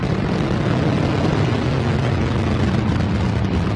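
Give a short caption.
Antares rocket's first stage, two RD-181 engines, heard from the ground as a steady low rumble while the rocket climbs away about half a minute after liftoff.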